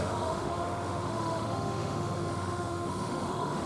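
A stadium siren sounding one long, steady tone that comes up to pitch at the very start and holds.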